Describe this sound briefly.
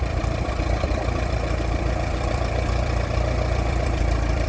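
Volvo T31 tractor's large kerosene engine idling steadily.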